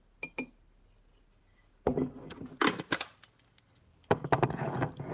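Light clinks of a glass coffee jar and metal spoon against a ceramic mug as instant coffee is shaken in, then a run of louder knocks and scraping handling noises on the kitchen counter about one and a half seconds in and again near the end.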